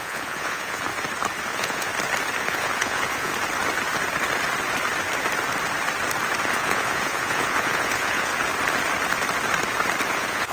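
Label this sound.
rain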